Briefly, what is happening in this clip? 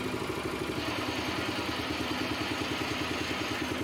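Predator 212cc single-cylinder four-stroke engine running steadily at low speed, its exhaust firing in an even, rapid beat.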